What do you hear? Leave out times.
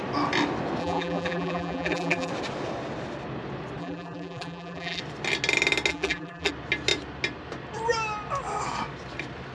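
Ratchet handle on a strap wrench clicking in short runs as it turns an air dryer filter cartridge.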